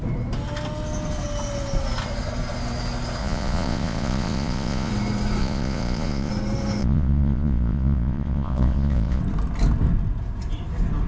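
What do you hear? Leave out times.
Kintetsu 80000 series Hinotori limited-express train running, heard from inside the carriage.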